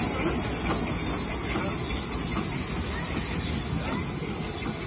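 Small Belgian tram steam locomotive pulling away, with a steady high steam hiss over a low running rumble that slowly fades as it moves off.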